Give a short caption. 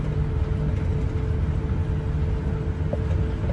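Bukit Panjang LRT rubber-tyred people-mover car running along its elevated guideway, heard from inside.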